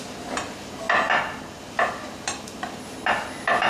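Metal fork poking holes in slices of pound cake in a glass baking dish, its tines clicking against the glass in irregular sharp taps, about two or three a second.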